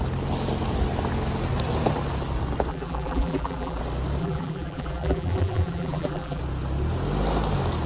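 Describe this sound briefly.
Car tyres crunching and rolling over loose river gravel, with the car's engine running low underneath and swelling a few times.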